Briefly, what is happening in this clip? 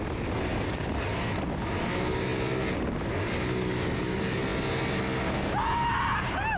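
Turbocharged Sea-Doo Spark jet kart engine running at speed, mixed with wind rushing over the microphone and the hiss of water spray.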